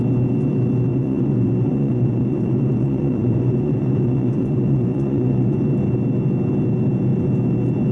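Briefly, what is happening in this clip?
Fokker 70's rear-mounted Rolls-Royce Tay turbofan heard from a cabin seat beside it, running steadily in the climb. The sound is a constant low drone with a thin high whine held on top.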